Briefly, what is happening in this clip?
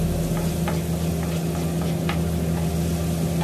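Diced red onion frying in melted butter in a nonstick pan, sizzling steadily, while a slotted spatula stirs and scrapes through it with scattered light clicks. A steady low hum runs underneath.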